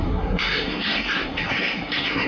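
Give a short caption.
Kittens at play: irregular bursts of rustling and crinkling.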